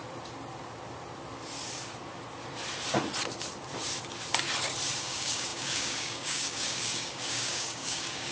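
A hand rubbing the back of a sheet of paper laid on a gel printing plate, burnishing it to pick up the acrylic print. It is a run of irregular dry rubbing strokes starting about one and a half seconds in, roughly one or two a second.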